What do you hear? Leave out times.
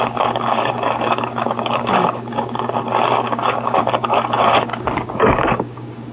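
Crisp toasted bread being torn and broken apart by hand.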